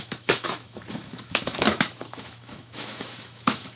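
Cardboard box being torn open and white packing material pulled out of it, crinkling and rustling with several sharp crackles.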